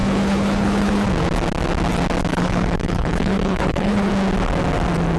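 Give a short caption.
Skip Barber open-wheel race car's engine running hard at racing speed, recorded very loud.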